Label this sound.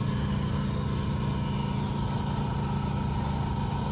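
motor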